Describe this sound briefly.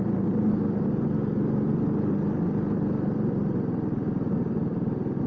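Honda CB400SS single-cylinder engine running under way, heard from on the bike over wind and road noise.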